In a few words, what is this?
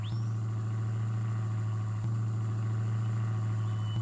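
car engine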